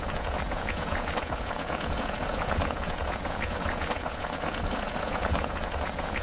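A pot of instant ramen with soft tofu and an egg at a hard boil: a steady, dense bubbling and popping.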